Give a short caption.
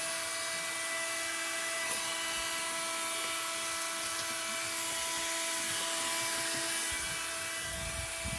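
Bullsone Extreme Power corded car vacuum cleaner, powered from the car's socket, running steadily with a high motor whine while it sucks up sand and debris.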